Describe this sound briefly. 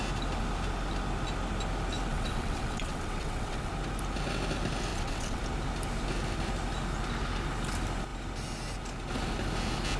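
Steady engine drone of heavy machinery on a building site.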